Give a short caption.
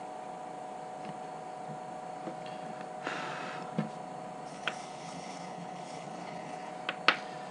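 Steady electrical hum.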